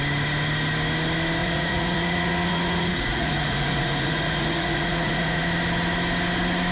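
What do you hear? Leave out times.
Formula Ford race car's engine heard from the cockpit, running loud at speed on track. Its pitch climbs under acceleration and drops sharply a couple of times at gear changes.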